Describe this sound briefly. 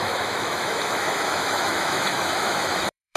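Steady rush of water from a rocky mountain river tumbling over boulders and shallow rapids.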